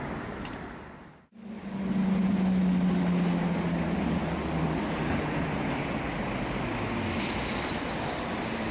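Outdoor railway and city noise that fades to a brief silence about one and a half seconds in, then comes back as a steady rumble with a low hum. The hum is loudest a second or two later and fades out over the next few seconds.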